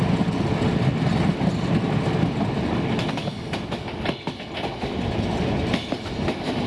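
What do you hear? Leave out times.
Passenger train running along the line, heard from the ride.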